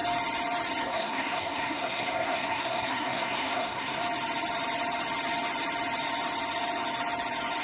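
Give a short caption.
CNC lathe parting off a bar with feed rate variation switched on to break the chips: a steady spindle-drive whine over a steady hiss.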